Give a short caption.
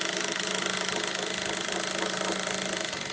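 Light clicks and knocks.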